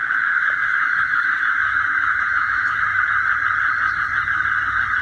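Dense chorus of night insects calling continuously and evenly, a steady high-pitched shrill with no pauses.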